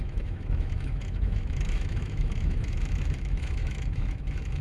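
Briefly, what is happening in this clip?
Vehicle engine and tyre noise heard from inside the cab while driving on a snow-covered road: a steady low rumble.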